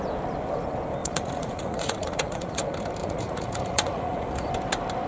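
Distant Tobu 634-type electric train running along the line: a faint low rumble with a thin steady hum, and light clicks at irregular intervals.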